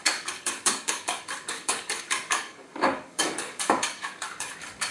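Wire whisk beating two eggs in a metal mixing bowl, its wires clicking against the bowl at about six strokes a second, with a short pause about three seconds in.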